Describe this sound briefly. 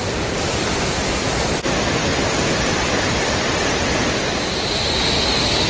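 Fast mountain river rushing over boulders: a steady rush of whitewater.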